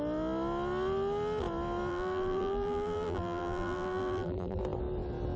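An engine revving up, its pitch climbing and dropping back twice like an engine shifting up through gears, then holding a steady pitch.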